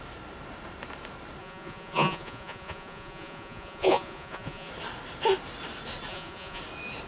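A baby lying on his tummy makes three short throaty sounds about a second and a half apart, the first the loudest.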